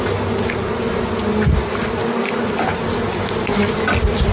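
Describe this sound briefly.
Honeybees of an opened hive colony buzzing in a steady, dense hum. A few knocks and clicks break in.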